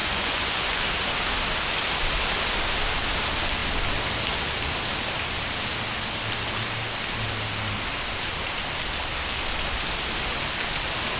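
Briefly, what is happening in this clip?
Sleet falling steadily: an even, dense hiss of ice pellets and rain landing on concrete and dead leaves, with an uneven low rumble underneath for much of the time.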